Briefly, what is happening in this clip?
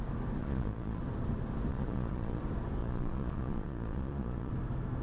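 A BMW 118i's four-cylinder petrol engine running hard, heard from inside the cabin over heavy road and tyre rumble while lapping a circuit.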